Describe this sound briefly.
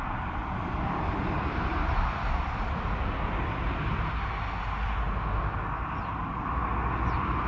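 Steady rumble and hiss of distant road traffic, swelling and fading slowly as vehicles pass.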